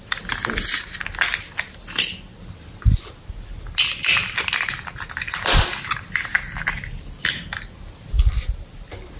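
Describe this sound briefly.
Small plastic slime containers and a glitter bottle being handled and opened: irregular plastic clicks, taps and crinkles.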